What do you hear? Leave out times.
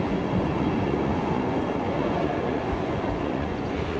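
Stadler KISS double-deck electric multiple unit rolling past along the platform, with the steady running noise of its motors and wheels.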